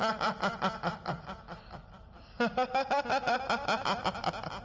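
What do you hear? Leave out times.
A woman's high-pitched ghostly cackle.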